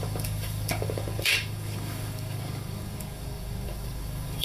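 Sharp clicks of small craft paint bottles being handled, one about one and a half seconds in and another near the end, over a low steady hum.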